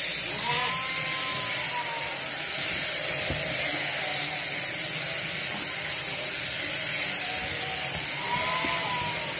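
Sheep-shearing machine handpiece running steadily as it cuts through a Cheviot sheep's fleece. A sheep bleats about half a second in and twice near the end.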